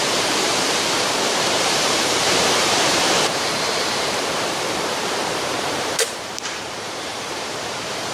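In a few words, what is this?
crossbow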